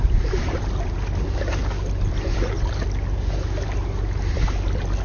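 Wind buffeting the microphone with a steady low rumble, over light water splashing and dripping around a kayak paddle.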